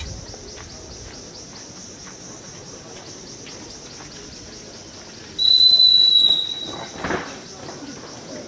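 Insects chirping steadily in a high, rapidly pulsing drone. Just past the middle a loud, high whistle-like tone sounds once for about a second, followed shortly by a brief dull knock.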